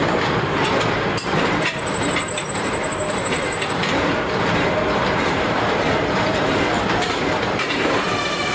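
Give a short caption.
Steady clattering din of metalworking machines running in a sprocket workshop, with scattered sharp metal clinks as steel sprockets and a roller chain are handled.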